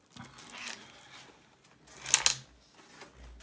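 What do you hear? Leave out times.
Handling noise from moving the RC buggy and phone on a plastic tablecloth: scattered rustling and scraping.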